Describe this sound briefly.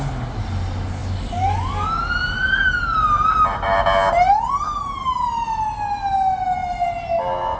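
Steady low street-traffic rumble.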